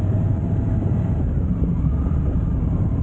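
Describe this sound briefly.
Triumph Tiger 850 Sport's three-cylinder engine running at low speed as the motorcycle rolls slowly, a steady low drone that swells and eases with the throttle.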